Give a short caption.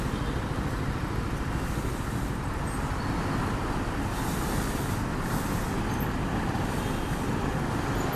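Onboard sound of a Yamaha NMAX scooter ridden through city traffic: steady engine and road noise with surrounding cars and trucks.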